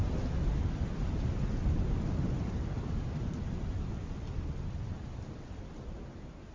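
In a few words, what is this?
thunderstorm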